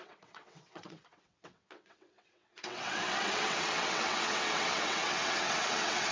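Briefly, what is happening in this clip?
A few soft clicks and knocks.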